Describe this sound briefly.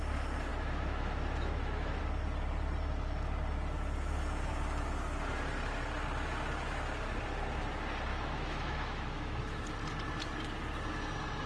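A heavy rotator tow truck's diesel engine running steadily nearby, a constant low drone.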